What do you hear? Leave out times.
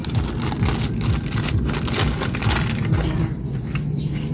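A plastic parts bag crinkling and small plastic fuel-pump parts clicking as they are handled.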